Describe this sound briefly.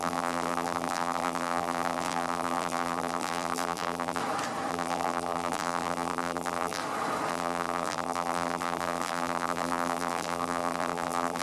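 Steam-powered sawmill machinery running steadily.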